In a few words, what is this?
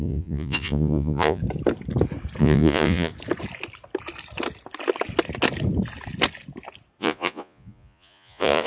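plastic bottle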